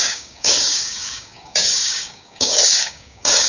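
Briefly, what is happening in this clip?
Dry-roasted semolina (rava) being tipped and shaken out of a metal wok into another pan.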